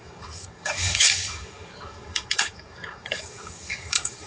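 Plastic screw cap being twisted off a small plastic juice bottle: a short crackle ending in one sharp snap about a second in as the seal breaks, then a few light plastic clicks.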